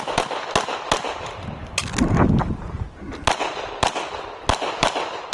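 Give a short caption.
Semi-automatic pistol, a SIG P320 with a Lockwood slide kit, fired rapidly at close targets: about two dozen sharp shots in quick pairs and strings.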